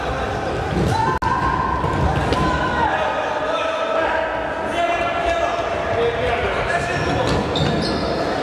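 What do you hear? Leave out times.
Futsal ball being kicked and bouncing on a wooden sports-hall floor, repeated sharp knocks that echo in the hall.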